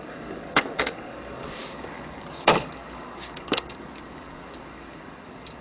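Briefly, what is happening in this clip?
Sharp clicks and knocks from a Singer semi-industrial sewing machine being handled on its wooden base, as its metal parts and the tipped-up head are moved.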